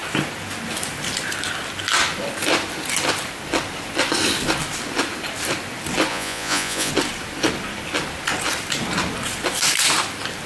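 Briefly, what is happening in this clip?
A person chewing and biting into raw vegetables, quietly, with scattered sharp crunches.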